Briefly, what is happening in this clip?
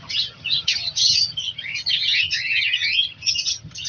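A flock of budgerigars chirping and chattering without a break, many birds at once, with a few dull thumps scattered through.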